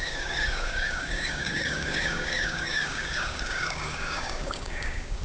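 Spinning reel whining as line is reeled in against a hooked fish, the pitch wavering up and down with the cranking, until it fades out about three and a half seconds in. Wind rumbles on the microphone underneath.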